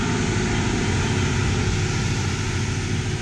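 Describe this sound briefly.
Asphalt distributor truck passing close while spraying preservative seal: a heavy truck engine running under a loud, steady hiss.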